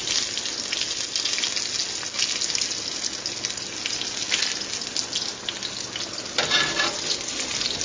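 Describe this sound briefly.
Breaded squash pieces sizzling and crackling steadily in hot oil in an iron wok, with a few brief louder moments as a metal spoon stirs and lifts the pieces.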